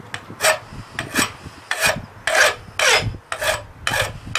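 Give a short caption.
Hand file rasping on forged mild steel clamped in a vise, stroke after stroke.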